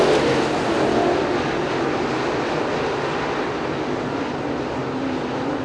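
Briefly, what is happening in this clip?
Crate late model dirt-track race cars running at speed, the V8 engines of the pack swelling and fading as the cars come round and pass.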